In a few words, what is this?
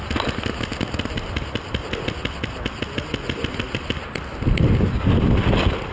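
paintball marker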